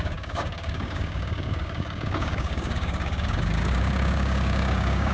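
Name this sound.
tractor engine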